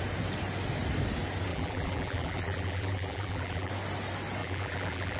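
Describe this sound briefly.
Floodwater rushing down a wadi in spate, a loud, steady roar of churning muddy water.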